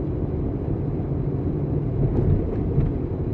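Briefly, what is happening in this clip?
Car driving on city streets.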